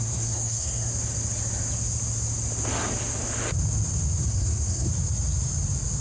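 Insect chorus: a steady high-pitched trill, with a faint rustle about two and a half seconds in and a small click about a second later.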